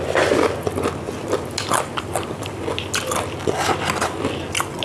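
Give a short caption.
A person biting and chewing crisp fried food, with sharp crunches.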